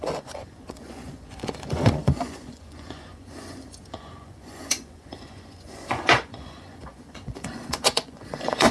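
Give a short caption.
A cardboard box being cut and pried open by hand: a thin metal tool scraping along the sealed flaps, paperboard tearing and rubbing, with scattered clicks and taps as the box is handled.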